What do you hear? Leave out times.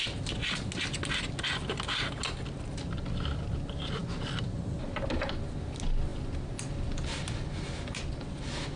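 Hard plastic clicks, taps and light rattles as AA batteries are handled and loaded into a plastic lightstick's battery compartment, in scattered irregular handling sounds.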